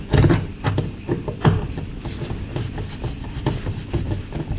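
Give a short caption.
A screwdriver and hands working at the plastic inner door trim panel of a Peugeot 301.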